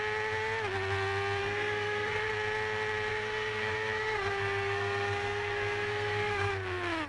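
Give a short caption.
Honda racing motorcycle's engine heard onboard at high revs.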